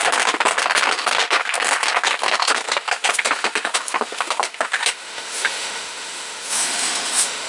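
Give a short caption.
Raindrops popping on a tarp shelter overhead.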